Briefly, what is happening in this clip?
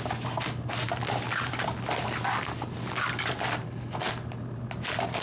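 Nylon skirt of a Cat's Meow motorized cat toy rustling and crinkling in irregular scratchy strokes as a cat paws and presses on it, over a low steady hum.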